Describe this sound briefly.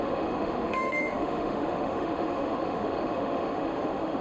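S-gauge American Flyer model passenger train running on the layout track.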